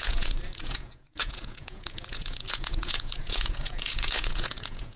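Clear plastic bag around a trading card crinkling and crackling as fingers pull it open: a quick, irregular run of crackles with a brief pause about a second in.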